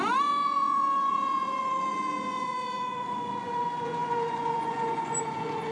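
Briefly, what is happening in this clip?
Fire engine's diesel running and revving as it pulls out.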